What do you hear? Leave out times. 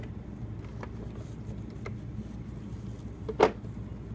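Scattered light clicks and taps from handling a toy truck's parts while it is being cleaned.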